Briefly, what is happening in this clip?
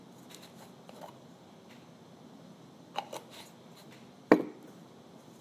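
A few short, sharp taps and knocks from a glass jar and a ceramic paint palette being handled on a tabletop during sponge painting.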